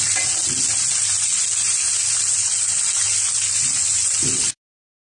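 Chicken pieces deep-frying in hot oil in a wok: a steady, loud sizzle of bubbling oil that cuts off abruptly about four and a half seconds in.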